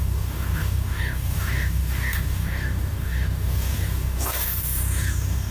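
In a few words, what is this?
fishing rod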